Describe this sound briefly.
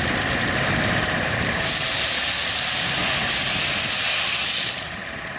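Bobcat 773 skid steer's Kubota four-cylinder diesel engine running steadily.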